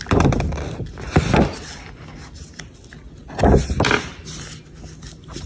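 Disposable plastic gloves crinkling while handling a small plastic food-colouring dropper bottle, with three bursts of clicks and taps, the loudest a little under one and a half seconds in.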